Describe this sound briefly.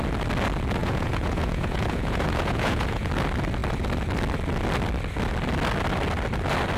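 Wind buffeting the handlebar-mounted microphone of a motorcycle cruising at highway speed, a loud steady rush heaviest in the low end.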